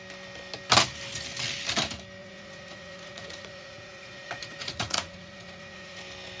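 Hot Wheels Volcano Escape playset's battery motor humming steadily, with plastic clacks and rattles of die-cast toy cars on the plastic track. A loud clack comes about a second in, followed by about a second of rattling, and a cluster of clicks comes about five seconds in.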